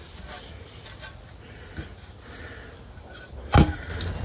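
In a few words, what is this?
wooden board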